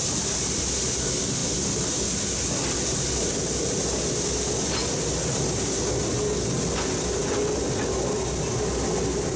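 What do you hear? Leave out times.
Passenger railroad cars rolling past close by: a steady rumble of steel wheels on rail with a few faint rail-joint clicks.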